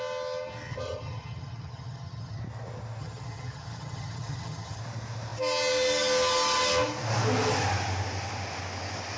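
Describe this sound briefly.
WDP4D diesel-electric locomotive with an EMD 16-cylinder two-stroke engine approaching fast, its engine drumming low.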